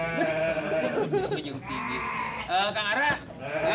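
Garut sheep bleating several times: a long wavering call at the start, another about three-quarters of the way through, and one more at the end.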